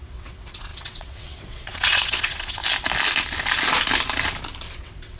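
Foil trading-card pack wrapper crinkling as it is torn open by hand, starting about one and a half seconds in, loudest in the middle and dying away about four and a half seconds in.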